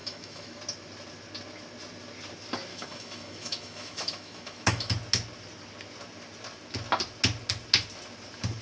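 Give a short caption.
Kitchen utensils knocking and clattering against a plate as puri dough is rolled out by hand.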